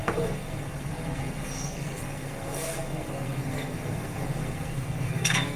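Steady low kitchen hum with a few faint clicks of a silicone spatula against an aluminium pot while chopped garlic fries gently in oil; the sound cuts out briefly near the end.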